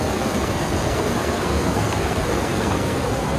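Fast-flowing mountain stream rushing steadily.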